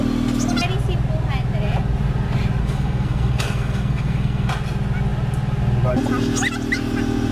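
Car engine idling, heard from inside the cabin as a steady low hum; its tone shifts about half a second in and again near the end. Faint voices come over it.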